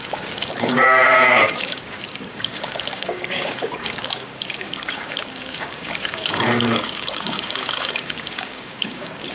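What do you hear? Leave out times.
A Peacock goat bleating.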